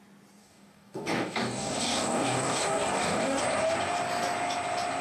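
Metal lathe switched on about a second in, its motor whine rising for a couple of seconds and then running steady, while a countersink in the tailstock chuck cuts a light chamfer on a brass washer blank.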